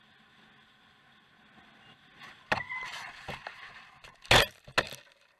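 A vehicle crash heard from the camera riding on it. Faint steady road noise gives way about two and a half seconds in to a sudden impact with a brief squeal, then clattering and two loud hits near the end as it goes down onto the ground, after which the sound cuts out.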